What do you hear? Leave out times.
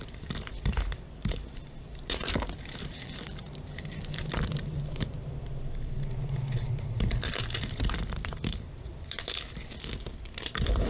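Fingers crushing and crumbling dried gym chalk reforms. Many scattered crisp cracks and snaps as chunks break, with soft gritty crunching of powder between them and a couple of heavier crunches along the way.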